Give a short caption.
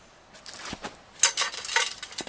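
Canvas swag rustling as it is handled, with metal tent-pole sections clinking and clicking as they are fitted together.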